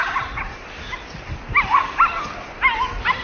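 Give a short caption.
A dog giving a long string of short, high yips and whines in bunches with brief gaps, over a low steady rumble.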